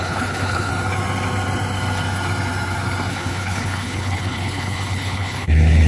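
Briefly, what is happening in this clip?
Case IH Magnum 7240 Pro tractor's six-cylinder diesel engine running steadily under load as it pulls a seed drill.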